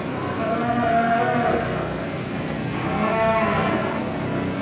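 Cattle mooing twice, one call about a second in and another about three seconds in. Each call lasts about a second and rises then falls in pitch, over steady background noise.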